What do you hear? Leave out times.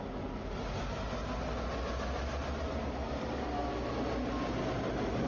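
Norfolk Southern GP38-2 diesel locomotive approaching and passing close by: a bell rings steadily.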